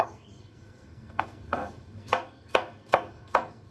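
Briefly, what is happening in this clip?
Kitchen knife chopping peeled pineapple on a plastic cutting board, each stroke knocking the blade against the board. About ten knocks.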